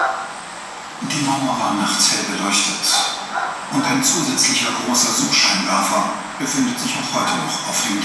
berlin wall of sound-havel grenzturm. j.dickens. 160909